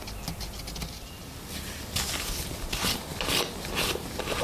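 Gloved hands twisting the cap of a small glass bottle, a series of short scraping, grating twists, loudest about three and a half seconds in. Before that come a few faint scratches of a wooden toothpick picking at a coin.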